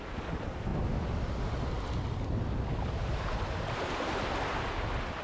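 Small waves washing and breaking over rocky shallows, with wind rumbling on the microphone.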